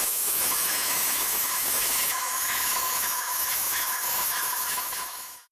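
Compressed-air blow gun hissing steadily as it blasts dirt and grit out of a motorcycle's spark plug well, with a faint whistle under the hiss; the blast cuts off suddenly near the end.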